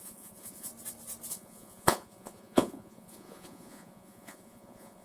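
Plastic spice shaker of black pepper shaken over a skillet, giving quick light ticks about five a second for the first second and a half, then two sharp knocks about two and three seconds in as spice containers are set down and picked up on the tiled counter. A faint steady hum lies underneath.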